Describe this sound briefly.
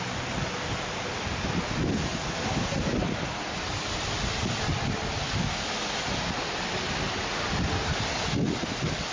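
A waterfall's steady rush, gradually growing louder, with faint voices of passers-by underneath.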